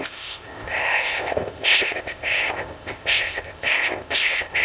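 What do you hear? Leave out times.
A felt-tip marker scratches across paper in quick, irregular strokes while filling in an area with colour. It is faint.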